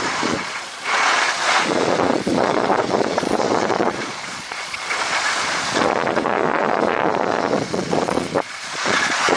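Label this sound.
wind noise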